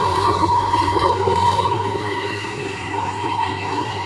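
Diesel engines of a JCB 3DX backhoe loader and a Powertrack 434 DS Plus tractor running steadily: a low drone with a constant high whine over it.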